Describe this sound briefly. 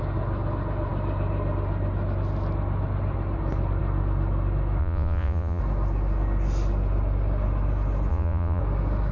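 Fadroma wheel loader's diesel engine running steadily, with a few short hisses.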